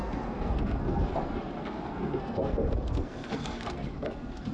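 Low wind rumble on the microphone over water lapping at a small boat's hull, with a few light clicks from handling the fishing rod; the rumble eases about two and a half seconds in.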